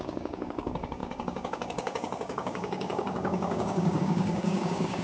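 Helicopter flying low overhead, its rotor beating in a rapid chop that grows louder as it passes over about four seconds in, then begins to fade.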